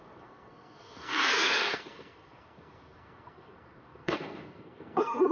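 A firework rocket launching with a loud whooshing hiss for just under a second, then bursting with a single sharp bang about two and a half seconds later. A brief pitched sound falling in pitch follows near the end.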